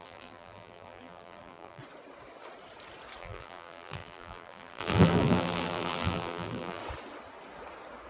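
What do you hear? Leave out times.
Shallow river water flowing and splashing around people wading and bathing in it, with scattered small splashes.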